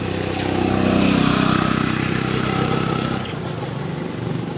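A vehicle engine passing by, getting louder to a peak about one and a half seconds in and then fading.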